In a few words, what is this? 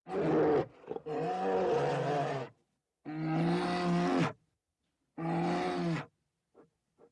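bear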